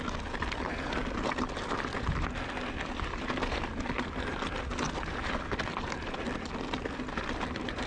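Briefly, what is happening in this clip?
Motobecane HAL Boost Eagle mountain bike rolling along rocky single track: a steady crunching rush of tyres on dirt and stones, dotted with many small clicks and rattles from the bike.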